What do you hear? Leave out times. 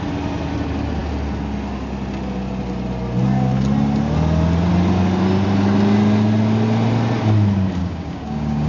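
1960 MGA 1600's four-cylinder engine accelerating the open roadster up through the gears of its four-speed manual.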